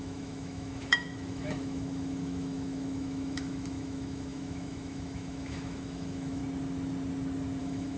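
Steady low hum of kitchen equipment, with a sharp metallic clink that rings briefly about a second in as a small frying pan is set back down on the metal top of a stored-solar heat vessel, a smaller clink just after, and a light tap about three and a half seconds in as an egg is cracked.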